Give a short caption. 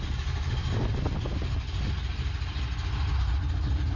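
Pontiac 455 V8 with a Crower cam and 3-inch exhaust, running at a steady idle.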